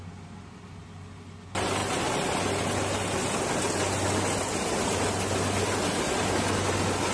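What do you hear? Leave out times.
Kubota rice combine harvester running up close as it cuts rice: a loud, dense machine noise over a steady low engine hum.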